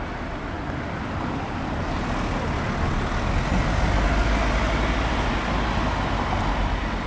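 A van driving past close by, its engine and tyre noise swelling to a peak about three and a half seconds in, then fading away.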